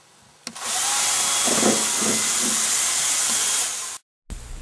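Cordless power drill running in one steady whir for about three seconds, starting about half a second in and cutting off abruptly.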